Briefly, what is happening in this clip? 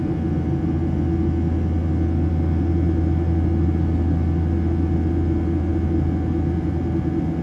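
Steady low drone of a Boeing 737-800's CFM56-7B jet engines in flight, heard inside the cabin from a seat over the wing, with a few faint steady whining tones above the rumble.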